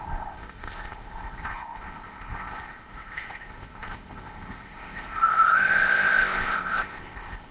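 Mountain bike rolling fast down a loose gravel trail: tyres crunching and rattling over stones, with rumble on the camera microphone. A bit over five seconds in, a high squeal rises slightly and holds for about a second and a half, the loudest sound here.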